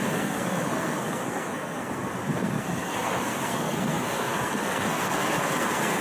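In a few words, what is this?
ocean surf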